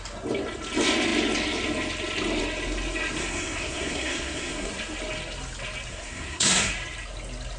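Toilet flushing: water rushes in about half a second in and slowly subsides. A single sharp bang comes near the end and is the loudest sound.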